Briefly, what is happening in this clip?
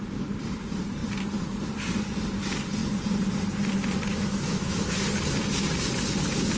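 Steam locomotive FCL 353 on the narrow-gauge Sila line approaching and running past at close range with its coaches.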